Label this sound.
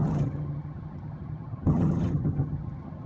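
car interior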